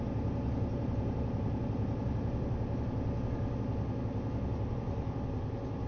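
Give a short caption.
Mercedes-Benz O 530 Citaro city bus's rear-mounted diesel engine running, heard from inside the passenger cabin.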